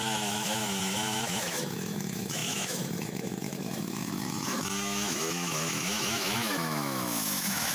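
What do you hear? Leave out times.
Two-stroke chainsaw felling a teak tree, its engine speed rising and falling several times as it cuts.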